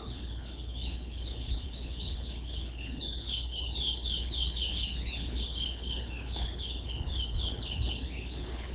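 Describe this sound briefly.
Caged towa-towa seed finches singing: long, fast runs of short high chirping notes that go on almost without a break.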